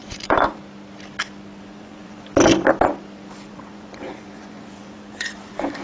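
Hard plastic retail security tag and its metal pin clicking and knocking on a tabletop as they are handled and the tag is taken apart, in a few separate clicks with the loudest cluster about two and a half seconds in.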